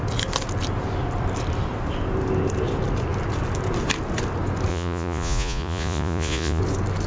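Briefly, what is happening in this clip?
Green iguana biting and tearing at hand-held collard green leaves: irregular crisp crackles and snaps of the leaves as it bites, over a steady low hum.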